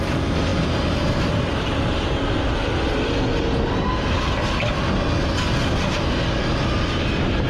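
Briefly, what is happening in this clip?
Excavator's diesel engine and hydraulics running steadily, driving a flail mower attachment.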